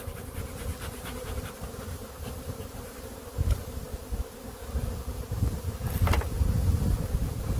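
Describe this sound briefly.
Honeybees humming steadily around an opened hive. A few knocks and clatters from the wooden hive boxes being handled are heard.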